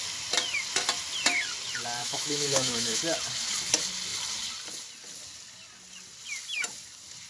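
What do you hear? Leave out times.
Meat frying in a steel wok over a wood fire, sizzling, with a metal ladle scraping and clinking against the pan as it is stirred.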